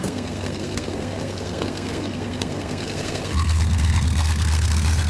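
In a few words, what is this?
aircraft engine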